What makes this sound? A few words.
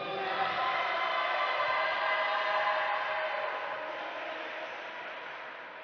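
crowd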